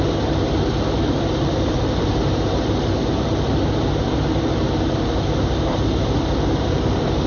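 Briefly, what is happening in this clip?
Nanchang CJ-6 trainer's radial engine and propeller droning steadily in flight, heard from inside the cockpit.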